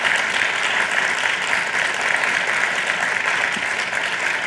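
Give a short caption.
An audience applauding.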